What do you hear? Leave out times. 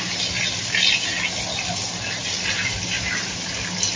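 Water from a garden hose spraying and splattering onto plants and soil in a steady stream.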